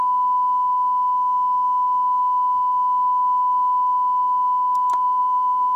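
A 1,000 Hz test tone recorded on a Pioneer reel-to-reel tape deck, played back with its wow and flutter corrected by Capstan: one steady, unwavering pitch. A faint click about four and a half seconds in.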